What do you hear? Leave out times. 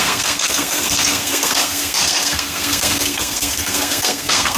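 Pole-and-line tuna fishing on a working boat's deck: a constant rush of water spray along the hull, a steady low hum from the boat, and frequent irregular sharp slaps and knocks as tuna are jerked aboard and land on the deck.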